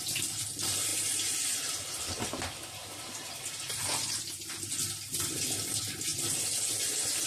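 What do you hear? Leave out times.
Kitchen tap running steadily into a stainless steel sink as artichokes are rinsed under the stream. A few light knocks come through as the wet artichokes are handled and set into a plastic tub.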